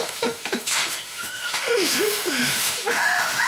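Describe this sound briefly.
People laughing without words: breathy, wheezing laughs.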